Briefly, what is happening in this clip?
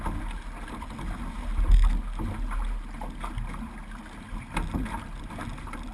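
Water splashing and rushing along the hull of an OC6 outrigger canoe under paddle.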